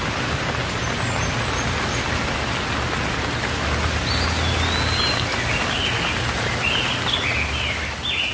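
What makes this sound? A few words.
rain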